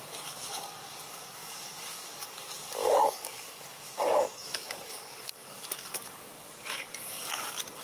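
Long-tailed macaque giving two short, low calls, about two and a half seconds in and again a second later, over scattered light clicks and rustles.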